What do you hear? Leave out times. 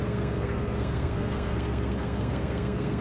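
83-horsepower Mahindra diesel tractor running steadily under heavy load while pulling a nine-shank chisel plow through compacted ground, with the plow frame and hitch clattering over the rough soil.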